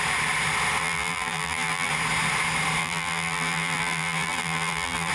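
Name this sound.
airplane engine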